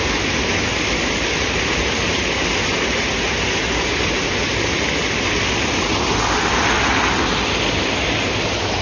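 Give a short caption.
Creek water running high and rushing over a low concrete spillway, tumbling as white water into the pool below: a steady, unbroken rush.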